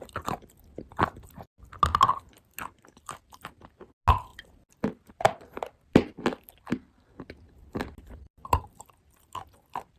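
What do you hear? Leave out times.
Close-miked biting and chewing of a crunchy food: irregular sharp crunches and crackles with wet mouth sounds between them.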